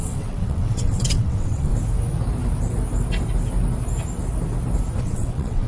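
Outdoor ambience: insects, crickets by the tags, keeping up a steady high-pitched trill over a low, constant rumble, with a couple of faint clicks about a second in.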